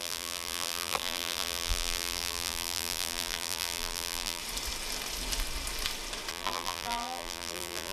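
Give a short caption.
Shrimp, garlic and shrimp paste sizzling in hot oil in a stainless steel pan on a gas burner, a steady crackling hiss.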